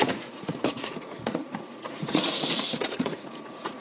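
Cardboard boxes being handled: the shipping box's flaps pulled open and a hand knocking and rustling against the cardboard, with a brief scraping slide a little past halfway.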